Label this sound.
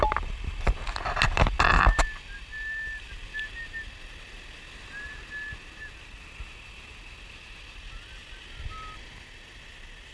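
wind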